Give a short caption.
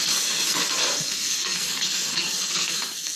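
Mushrooms sizzling in butter and dashi in a stainless steel skillet, with scattered crackles as the pan is moved by its handle. The dashi is deglazing the pan, lifting the caramelized bits off the bottom.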